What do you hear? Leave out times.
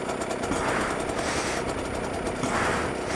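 Dirt bike engine idling quietly with a rapid, even putter.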